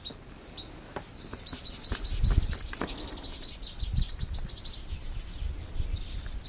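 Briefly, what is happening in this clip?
Birds chirping and twittering continuously in many short high notes, with scattered sharp clicks and a few brief low rumbles.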